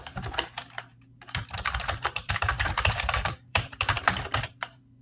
Old Keyboard Typing 2
Typing sounds from an old computer keyboard.
keyboard, old, type, vintage